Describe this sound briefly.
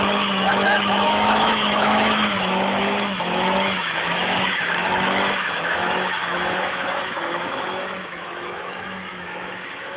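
Mitsubishi Mirage doing a burnout: the engine held at high revs while the spinning tyres squeal against the road.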